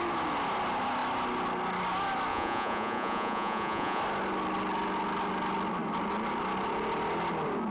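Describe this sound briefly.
Several demolition derby car engines running and revving at once, their pitches rising and falling against one another. Loud throughout.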